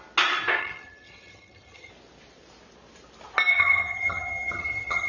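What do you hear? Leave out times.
Loaded barbell and iron weight plates being handled.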